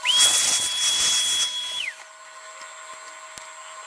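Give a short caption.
Metal lathe running steadily while a boring bar cuts the inside of a flywheel.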